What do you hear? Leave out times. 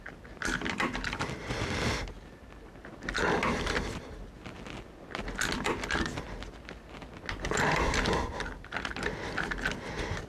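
A cheap hand pop riveter squeezed over and over, setting a pop rivet through a steel plate into an aluminium clutch arm: a run of separate metallic crunching clicks.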